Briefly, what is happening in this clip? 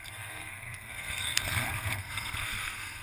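Wind rushing over a helmet-mounted camera's microphone as a mountain bike descends a loose volcanic gravel track at speed, with scattered clicks and rattles from the bike over the rough surface.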